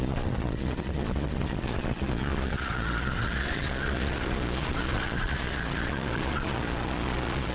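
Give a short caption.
Sodi SR4 rental kart's 390cc single-cylinder four-stroke engine running hard at race pace.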